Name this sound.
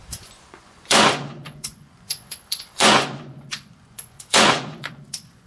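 pistol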